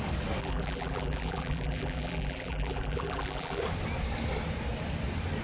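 Small sea waves lapping and washing up over a sandy shore, a steady wash of water with a slightly louder splash about three and a half seconds in.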